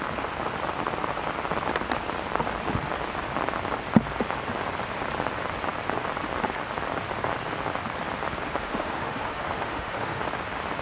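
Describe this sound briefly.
Steady rain falling on leafy vegetation, an even patter throughout.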